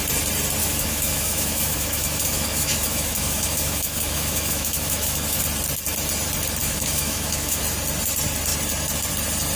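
Electric arc welding crackling and hissing steadily, over a steady low engine hum.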